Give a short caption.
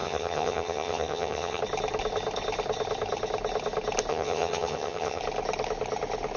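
Small live-steam model traction engine running stationary: a rapid, even chuffing of exhaust beats over a steady hiss of steam.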